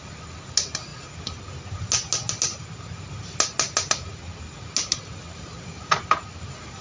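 Hard plastic toy animal figures clicking and knocking against one another and a plastic tub as they are picked up and handled: scattered sharp clicks, some in quick runs of three or four.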